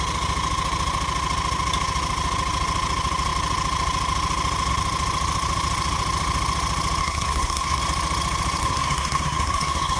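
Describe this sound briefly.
Motorcycle engine idling steadily, a fast even beat with a steady whine over it.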